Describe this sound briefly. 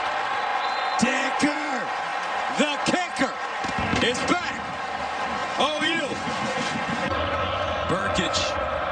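Large stadium crowd cheering as a long field goal goes through.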